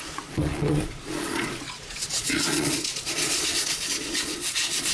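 An old toothbrush scrubbing a soapy rubber model-car tire, a fast run of scratchy bristle strokes starting about two seconds in. A brief thump comes about half a second in.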